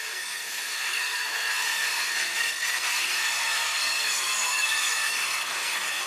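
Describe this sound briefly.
Freight train cars rolling slowly past, with a chorus of steady high-pitched squeals from their steel wheels on the rails.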